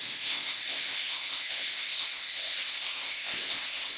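Loud, steady hiss like static.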